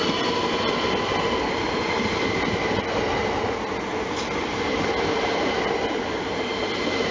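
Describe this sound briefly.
ÖBB Cityjet electric multiple unit (Siemens Desiro ML) running past along the platform track. Its electric traction drive whines in several high tones, some of them gliding upward, over steady wheel and rail noise that grows louder as the train passes close by.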